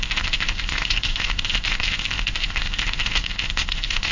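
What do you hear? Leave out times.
Continuous fast typing on a Hex 3cv2 mechanical keyboard with Cherry MX Clear tactile switches, mounted plateless, and GMK keycaps: a dense stream of key clacks. Picked up by a condenser microphone.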